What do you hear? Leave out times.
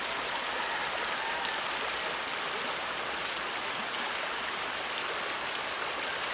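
Shallow, fast river rushing over and around boulders in small rapids: a steady, even hiss of flowing water that neither swells nor breaks off.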